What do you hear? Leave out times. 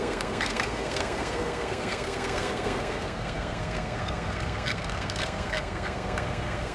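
An old bus driving along a rough road.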